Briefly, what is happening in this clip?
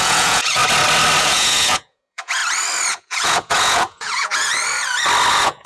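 Cordless drill driving screws into new wooden step treads, in several short runs with brief stops between, the motor whine rising and falling in pitch as each screw goes in.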